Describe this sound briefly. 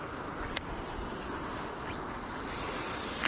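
Steady rushing of water pouring over a river spillway.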